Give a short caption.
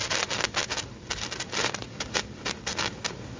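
15 cm colour sparkler burning, a dense irregular crackle of tiny pops and fizzing sparks, with a couple of brief lulls.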